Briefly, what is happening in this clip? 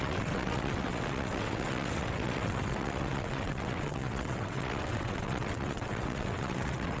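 Motorcycle engine running at a steady cruise of about 60–65 km/h, an even hum under heavy wind rush on the microphone.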